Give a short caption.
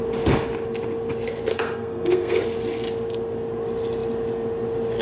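Sharp knocks and clatter of plastic kitchenware, a food-chopper bowl and lid being handled and set down on the counter.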